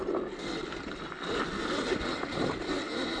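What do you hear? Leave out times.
CZEM Drill One electric dirt bike being ridden hard in its mid power mode on a dirt trail. The electric motor and drivetrain whine rises and falls in pitch with the throttle, over a steady rush of tyre and trail noise.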